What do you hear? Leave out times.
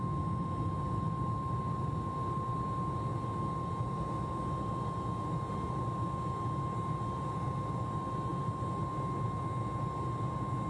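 Boeing 737 MAX 8's CFM LEAP-1B turbofan engines running steadily in the climb after takeoff, heard inside the cabin: a steady engine rumble with one high, steady whining tone above it.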